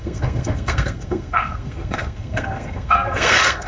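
Light clicks and rubbing as rice-roll pieces are pushed into place on a ceramic plate, with one louder rasping scrape about three seconds in.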